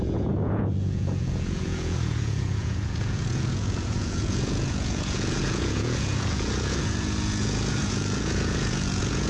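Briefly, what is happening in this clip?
Small youth quad (ATV) engine running hard at race pace, its pitch rising and falling over and over as the throttle is worked, over a steady rushing hiss.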